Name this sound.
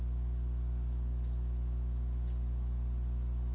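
computer keyboard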